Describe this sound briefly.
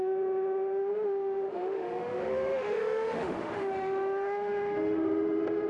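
Racing motorcycle engines at high revs, loud throughout, the pitch climbing under acceleration and dropping sharply again and again as the bikes shift up and pass at speed.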